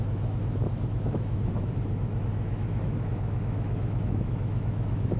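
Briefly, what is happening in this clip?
Steady low hum of a cruise ferry's machinery, running evenly without change.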